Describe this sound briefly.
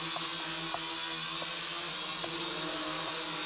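Small toy quadcopter drone hovering low, its four propeller motors giving a steady, even buzz, with a couple of faint ticks.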